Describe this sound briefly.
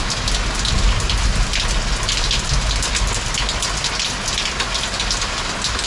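Heavy rain falling steadily onto hard surfaces during a thunderstorm, with a dense stream of individual drop hits ticking over the hiss and a steady low rumble underneath.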